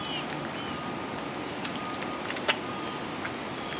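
Footsteps of a Tomb Guard sentinel's shoes on the marble plaza as he walks his post, heard as scattered sharp clicks, the loudest a little under three seconds in, over a steady outdoor hum.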